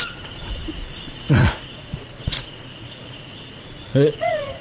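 Crickets chirping steadily in the background, with a few short separate sounds over it: two brief voice-like grunts about one and a half and four seconds in, and small arching chirps near the start and near the end.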